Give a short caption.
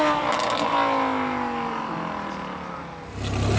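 Sports-car engines of a Nissan GT-R and Audi R8s accelerating hard from a standing start, one run after another. Each rises in pitch through several quick upshifts.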